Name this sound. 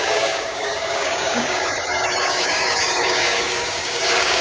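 tap water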